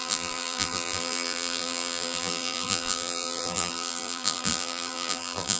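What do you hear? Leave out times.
Handheld cordless vacuum cleaner, refitted with an RS385 24-volt DC motor, switching on and running with a steady whine. Irregular sharp ticks come through as bits of debris are sucked up off the floor.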